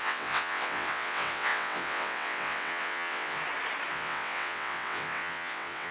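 Audience applauding, starting with a few separate claps, then a steady round of applause that dies away near the end.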